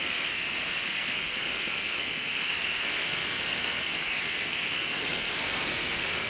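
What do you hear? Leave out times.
Onboard sound of a Slow Stick electric RC plane in flight, heard through a keychain camera mounted on it: a loud, steady rush of propeller and wind noise over the electric motor's drone.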